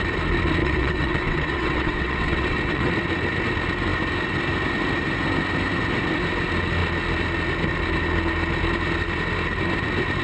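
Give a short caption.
A small racing-kart engine heard from onboard, running loud and steady at race speed, its low note swelling and easing a little through the laps.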